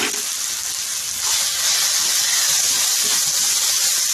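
Onion and tomato masala with cumin and fennel seeds sizzling in oil in a frying pan, the sizzle getting louder about one and a half seconds in as the mixture is stirred.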